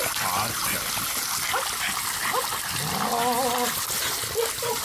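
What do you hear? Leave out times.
Water from the jets of an inflatable sprinkler splash pad spraying and pattering into its shallow pool as a French bulldog splashes in it. A few short vocal sounds break in.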